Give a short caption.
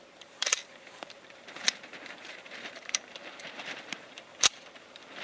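Metallic clicks and clacks of a Roth-Steyr 1907 pistol being handled, its action worked by hand.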